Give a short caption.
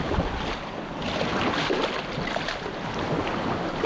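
Small surf washing in shallow water, with wind buffeting the microphone.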